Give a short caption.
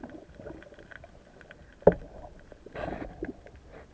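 Underwater handling noise from a spearfishing dive: faint clicks and rustles.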